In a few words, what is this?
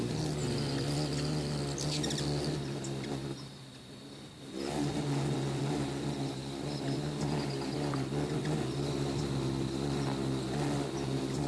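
hummingbird wings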